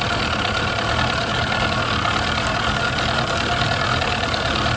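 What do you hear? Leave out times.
A boat's outboard motor running steadily at low speed, a low even hum as the boat moves slowly through the water.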